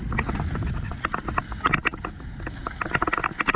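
Mountain bike riding over a rough, rocky dirt trail: tyres on loose gravel and the bike clattering with many sharp knocks over the bumps, over a steady rumble of wind on the microphone. It starts abruptly a moment in.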